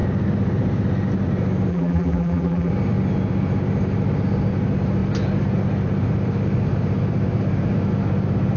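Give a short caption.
Steady interior running noise of a VLocity diesel multiple unit travelling at speed: a constant low drone.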